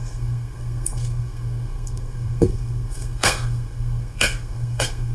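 Sharp clicks of small metal fishing-reel parts, drag washers and a pick, being handled and set down on the work surface. About six clicks at uneven spacing; the loudest comes about three and a half seconds in.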